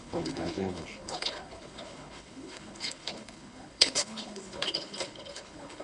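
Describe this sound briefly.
Metal shashlik skewers clicking and clinking against each other and the mangal as they are turned by hand over a wood fire.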